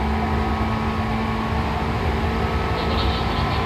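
Seibu 2000 series electric train running at a steady speed, heard from on board: a steady traction motor and gear hum over the rumble of wheels on rail.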